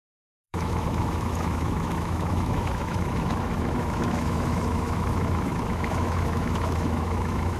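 Boat's outboard motor idling steadily, with a low, even hum that starts abruptly about half a second in.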